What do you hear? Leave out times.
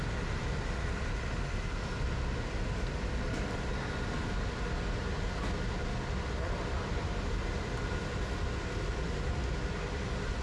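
Steady low rumble of a large store's background noise, with a faint steady hum over it.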